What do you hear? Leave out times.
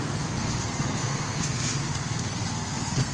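Steady outdoor background noise.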